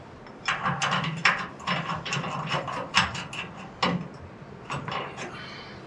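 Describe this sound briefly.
Irregular metal clicks and scraping from a car battery being handled and shifted on a steel floor pan.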